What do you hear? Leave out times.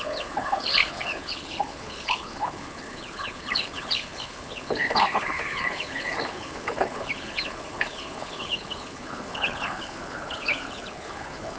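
Chicken flock calling: many chicks peeping in short high chirps throughout.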